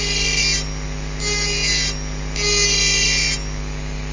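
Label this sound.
glass engraving tool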